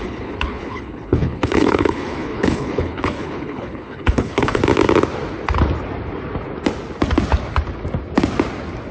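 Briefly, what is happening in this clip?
Fireworks display: aerial shells bursting in a rapid, irregular string of sharp bangs, many of them in tight clusters.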